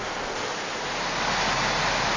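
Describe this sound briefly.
Mountain stream running over rocks.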